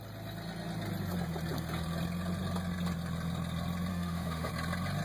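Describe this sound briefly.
Lifted Jeep Cherokee XJ's engine working at low speed, its revs rising and falling again and again as it crawls over a pile of concrete culvert pipes. A few sharp knocks come from the tires and chassis on the pipes.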